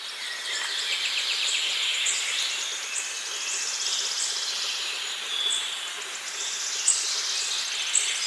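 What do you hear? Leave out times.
Woodland songbirds singing: several birds overlap in quick chirps, whistles and trills over a steady high hiss.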